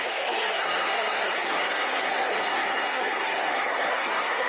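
Steady mechanical running and rumbling noise of radio-controlled model vehicles driving, without a clear rise or fall.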